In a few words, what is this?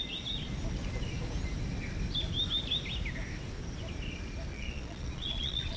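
impala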